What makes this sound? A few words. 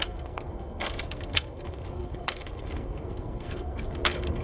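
branches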